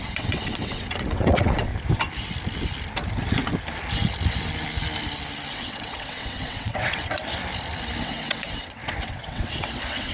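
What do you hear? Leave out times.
Mountain bike being ridden on a trail, heard from a handlebar mount: tyre and drivetrain noise with scattered sharp rattles and knocks from the bike over bumps.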